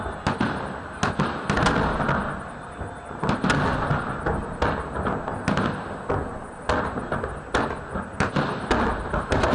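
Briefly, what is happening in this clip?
Large aerial fireworks shells bursting in a dense barrage.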